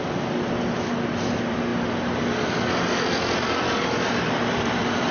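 Steady road traffic noise, with a low steady hum running through it.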